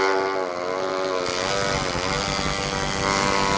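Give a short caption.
A 1946 Fleetwind .60 spark-ignition model engine runs on a test stand during running-in of the restored engine.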